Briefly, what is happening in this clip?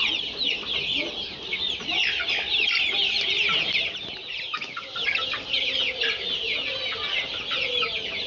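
A large flock of two-month-old Giriraja and Gramapriya chickens cheeping without a break: many short, high, falling peeps overlapping in a dense chorus.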